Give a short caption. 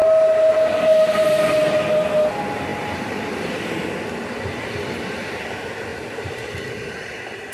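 PESA Dart ED161 electric multiple unit pulling in past the platform.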